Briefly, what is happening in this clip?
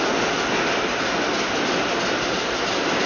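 Vintage R1–R9 'Arnine' subway cars running into a station, wheels rumbling and clattering on the rails.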